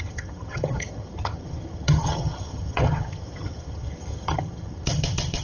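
Spatula stirring a thick tomato-based soup with chunks of meat in a granite-coated pot: irregular wet squelching strokes. Near the end comes a quick run of about seven sharp knocks.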